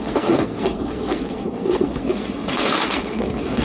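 Rolled diamond-painting canvas being unrolled and smoothed out by hand: soft rustling and crinkling of the stiff sheet, with a louder crackle about three seconds in.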